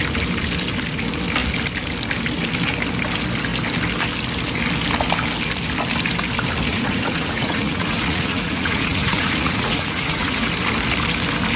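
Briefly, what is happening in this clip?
Whole snapper deep-frying in a pan of hot oil: steady, loud sizzling and bubbling.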